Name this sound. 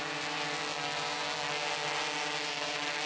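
drone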